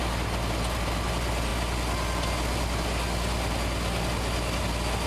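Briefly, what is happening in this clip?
Heavy truck's engine running steadily at road speed, heard from inside the cab, with a deep, even drone under a constant wash of road noise.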